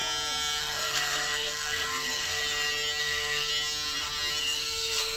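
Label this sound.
electric shaver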